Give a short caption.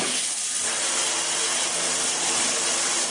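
Bathtub faucet running, water pouring steadily over a hand into the tub.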